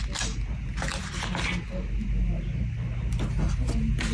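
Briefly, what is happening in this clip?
Sticker sheets being handled and a sticker peeled from its backing: soft paper rustling with scattered sharp clicks and taps.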